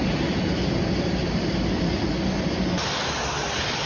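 Steady noise of jet airliners on an airport apron, heaviest in the low end. About three seconds in it changes abruptly to a slightly quieter, thinner version of the same noise.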